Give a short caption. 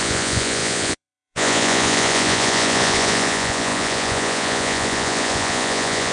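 Steady rushing of water tumbling down a narrow granite gorge.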